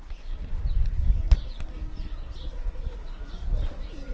Pigeons in baltimarket near Baltijaam
Pigeons and local customers passing by. (jaak sova)